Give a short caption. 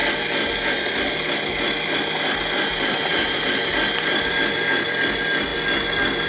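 Kraft KF-MG2703MGL electric meat grinder running steadily with a whine while minced meat is pushed through its sausage nozzle, stuffing a sausage casing.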